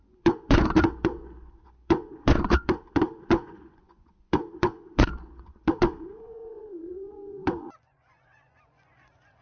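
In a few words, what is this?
shotgun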